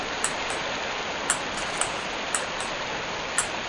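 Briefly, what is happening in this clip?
Steady rushing of a river flowing over shallow riffles.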